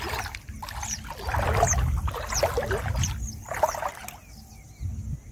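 Shallow river water sloshing and splashing around a person's legs as he wades and bends to the surface, in several uneven surges that die down near the end.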